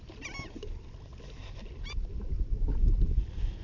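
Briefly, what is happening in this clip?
Wind rumbling on the camera microphone and water lapping against a bass boat's hull.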